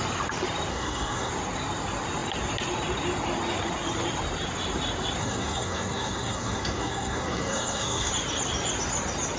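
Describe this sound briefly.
Outdoor ambience of insects droning steadily at a high pitch, with a few bird chirps and trills now and then.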